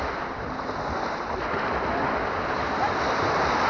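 Small Baltic Sea waves breaking and washing up on a sandy beach as a steady surf.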